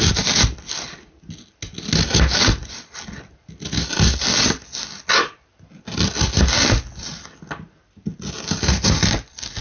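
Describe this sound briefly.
A kitchen knife slicing through a raw onion on a plastic cutting board, cut by cut into half-moon slices.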